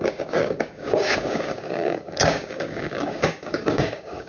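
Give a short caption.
Cardboard box being opened by hand: the tuck flaps scraping and rubbing as they are pulled free and the lid is lifted, a run of irregular rustles and scrapes.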